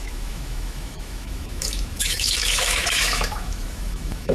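Liquid being poured into a plastic mixing bowl: a splashing pour lasting about a second and a half, from about two seconds in. A light knock follows near the end.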